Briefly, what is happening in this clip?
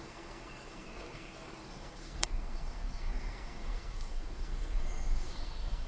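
Outdoor ambience: a series of sharp clicks and knocks.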